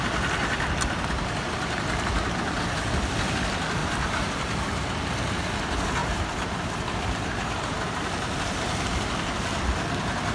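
Wind buffeting the microphone in an uneven, gusty rumble, over choppy sea water washing against a rock breakwall.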